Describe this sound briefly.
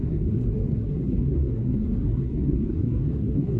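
Steady low rumble of a jet airliner's engines and airflow heard inside the passenger cabin on the night approach to landing, with a faint steady hum over it.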